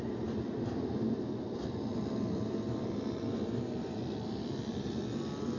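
Express train coach rolling along the track, heard from its open doorway: a steady loud rumble of wheels on rails, with a few clacks about a half to one and a half seconds in. A faint high whine comes in during the second half.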